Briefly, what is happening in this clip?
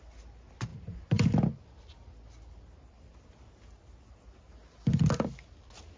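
Hammer blows knocking on wood at a wooden workbench: a few single strikes.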